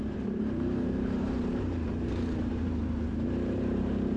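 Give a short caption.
Can-Am Outlander XMR 1000R ATV's Rotax V-twin engine running under throttle as it is ridden, its pitch rising and falling over and over.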